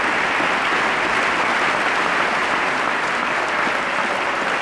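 Large audience applauding steadily, the clapping easing off slightly near the end.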